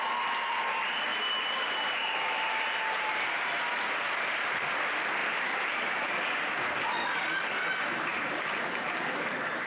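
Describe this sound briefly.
Audience applauding loudly, with voices calling out over the clapping.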